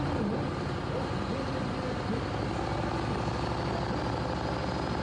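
MTU 2000-series V8 common-rail diesel in a Peterbilt pulling truck, running steadily and loudly with an even, rhythmic firing beat, controlled by a standalone aftermarket diesel ECU.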